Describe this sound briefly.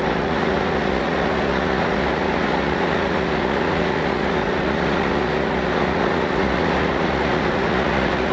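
Light aircraft's piston engine and propeller droning steadily at one constant pitch, with only a slight drift in pitch.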